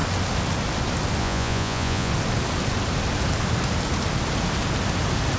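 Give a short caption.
Heavy rain falling, a loud, steady, dense hiss without a break.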